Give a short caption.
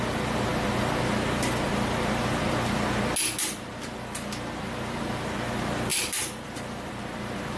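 Click-type torque wrench breaking over as cylinder head bolts reach their set torque of about 140.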